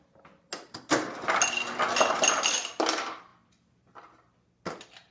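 Refrigerator door ice dispenser running, with ice cubes clattering into a cup for about two and a half seconds, starting about a second in. A single sharp click follows near the end.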